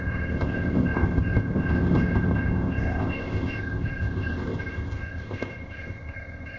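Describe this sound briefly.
Double-stack container freight train rolling past at a grade crossing, a heavy rumble with wheel clatter.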